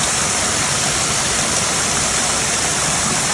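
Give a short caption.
Small waterfall spilling down a rock face into a shallow pool.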